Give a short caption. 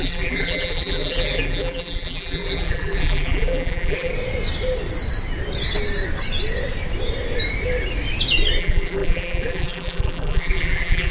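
Birds singing and calling.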